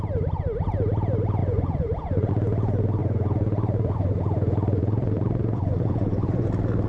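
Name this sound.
siren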